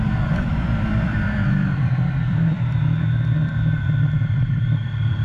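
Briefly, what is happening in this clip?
Triumph sport motorcycle engine heard from onboard at high revs, with wind rush.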